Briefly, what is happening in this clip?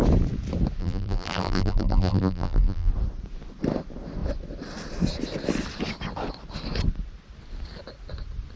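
Footsteps squelching and splashing through wet mud and puddles on a trail, in uneven steps.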